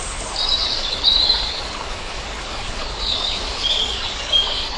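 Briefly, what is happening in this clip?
Nature soundscape: birds chirping in short, scattered calls over a steady soft hiss.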